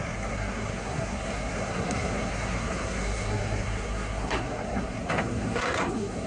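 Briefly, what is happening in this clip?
Caterpillar E120B tracked excavator's diesel engine running steadily as it digs.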